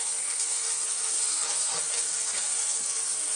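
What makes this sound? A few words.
angle grinder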